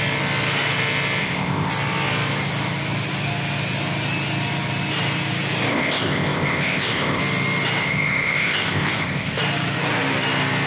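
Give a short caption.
A steady motor hum, like an idling engine, with faint voices in the background.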